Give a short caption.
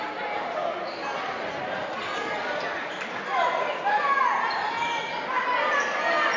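Basketball bouncing on a hardwood gym floor during live play, in a hall that echoes, with voices shouting and talking throughout.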